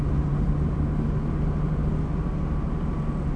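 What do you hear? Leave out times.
Car on the move.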